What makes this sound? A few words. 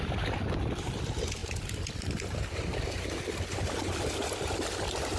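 water splashing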